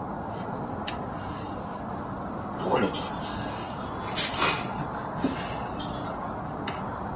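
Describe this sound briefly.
Insects chirring in a steady high-pitched trill, with a few faint knocks.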